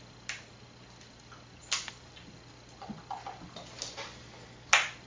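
A spoon scraping and tapping against the inside of a mixing bowl as thick casserole sauce is scraped out. There are a few sharp clicks, the loudest near the end, with soft scrapes between them.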